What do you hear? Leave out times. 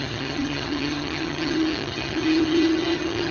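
Coffed SR5 drum coffee roaster running.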